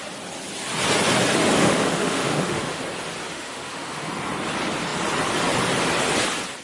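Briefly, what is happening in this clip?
Ocean surf: waves washing in and receding in slow swells.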